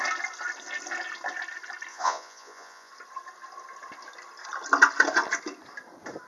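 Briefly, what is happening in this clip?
Toilet flushing.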